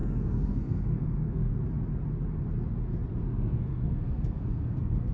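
Steady low rumble of a car being driven, road and engine noise heard inside the cabin.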